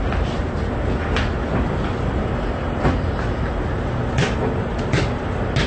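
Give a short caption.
A knife knocking against a chopping board while a chayote is cut, about eight sharp knocks at irregular intervals over a steady low background noise.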